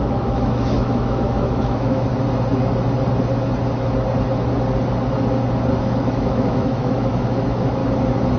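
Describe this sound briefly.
MQ-8B Fire Scout unmanned helicopter flying overhead: loud, steady turbine and rotor noise with a low drone.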